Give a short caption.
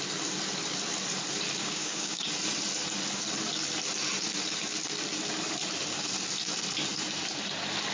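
Gram-flour-battered potato slices deep-frying in hot oil in a wok, a steady sizzle and crackle with a few sharp ticks here and there.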